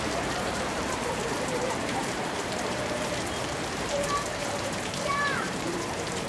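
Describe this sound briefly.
Steady rain falling on a wet street, an even hiss throughout, with faint voices in the background.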